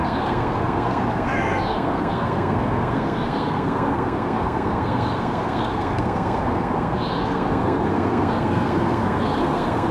Holon, Israel - From the Window at Jessy Cohen Holon
Just another day at Jessy Cohen, Holon, Israel